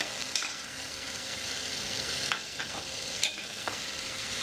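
Freshly added tomatoes, onions and bottle gourd sizzling in hot oil in a metal pot as a spoon stirs them. A few sharp clicks come from the spoon striking the pot.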